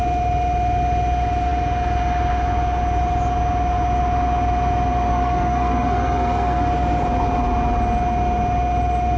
hum and whine of commercial AC units and exhaust fans on top of a restaurant. Jaroczynskiego street is busy all day long so you can hear a lot of traffic (sony d50 internal mics)
24 August, ~12:00